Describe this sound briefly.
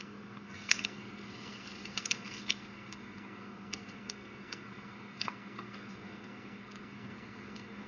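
Small clicks and taps of metal tweezers and fingers working masking tape and paper masks off a plastic scale-model airplane.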